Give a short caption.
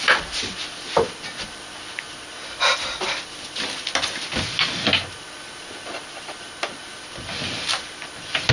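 Scattered knocks, bumps and clatters.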